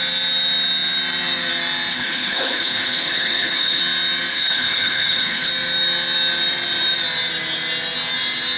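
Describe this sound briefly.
Electric motors and twin stacked rotors of a small indoor RC toy helicopter in flight: a steady high-pitched whine that wavers, dipping and rising in pitch.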